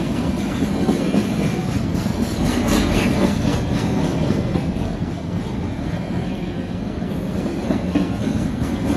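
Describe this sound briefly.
Freight train cars rolling past at close range: a steady low rumble of steel wheels on the rails, with clacking as the wheels cross rail joints.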